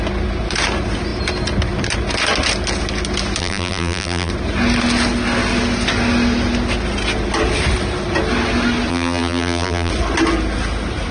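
Occasional knocks and clinks of metal parts being handled on a powder packing machine during a bag-former change, over a steady low rumble and hum.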